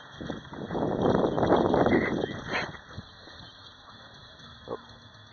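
A single sharp shot from a Ruger 10/22 .22 rimfire rifle about five seconds in, the loudest sound here. Before it, from about a half to two and a half seconds in, there is a stretch of low rustling noise.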